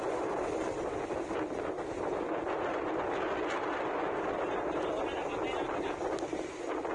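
Strong wind buffeting a phone's microphone on a ship's deck in heavy weather: a steady, loud rushing noise, with a couple of faint clicks partway through.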